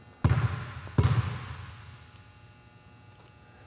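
A basketball bounced twice on a hardwood gym floor, about three quarters of a second apart, each bounce echoing through the large gym.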